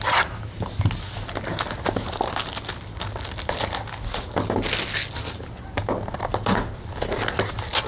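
Plastic shrink wrap being torn and crinkled off a cardboard trading-card box: a run of irregular crackles and rustles, with one sharp snap about two-thirds of the way through.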